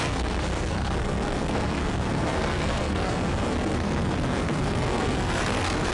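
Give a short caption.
Go-kart engine running at speed with wind rushing over an onboard camera microphone, loud, steady and overloaded.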